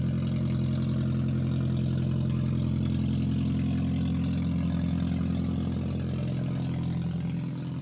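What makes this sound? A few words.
car engine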